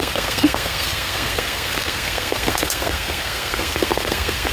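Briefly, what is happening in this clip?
Steady rain falling, with scattered sharper drips and taps.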